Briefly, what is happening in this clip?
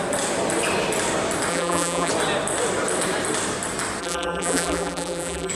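Table tennis balls clicking off bats and the table, many short sharp ticks in irregular succession, over steady background chatter of voices in a large hall.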